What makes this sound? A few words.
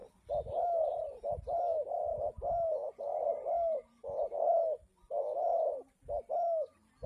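dove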